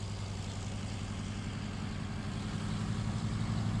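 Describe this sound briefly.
Douglas C-47 Skytrain's twin Pratt & Whitney R-1830 radial engines running at low taxiing power as the aircraft taxis past.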